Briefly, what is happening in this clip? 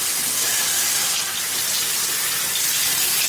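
Water running from a chrome mixer tap into a sink basin, splashing as blood is washed off hands rubbed under the stream and water is scooped up onto the face.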